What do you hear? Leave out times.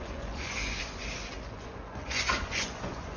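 A shopping cart rolling and rattling as it is pushed.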